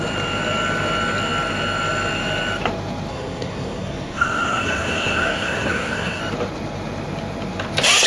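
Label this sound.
electric motor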